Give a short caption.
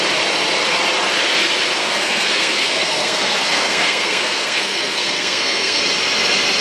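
Jet airliner engines running: a steady, even rush of engine noise.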